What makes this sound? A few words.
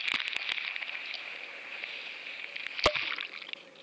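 camera handling noise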